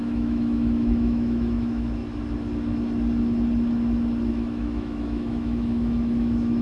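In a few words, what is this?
machine hum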